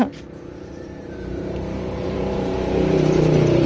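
A motor vehicle's engine running, its steady hum growing louder over about three seconds as it draws near, then cut off abruptly.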